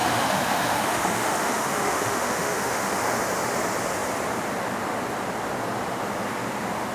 Pavia, Italy - the Mill
Old Mill, small barking dogs at the house in front of the channel
Province of Pavia, Italy, 20 October 2012